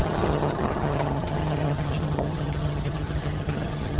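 Coach bus's diesel engine idling, a steady low hum.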